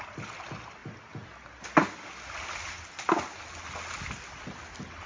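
A person wading through shallow river water, splashing and sloshing with each stride, with two louder splashes about one and a half and three seconds in.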